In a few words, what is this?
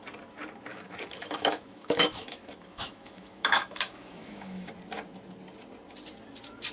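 drill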